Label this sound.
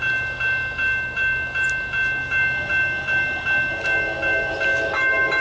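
crossing bell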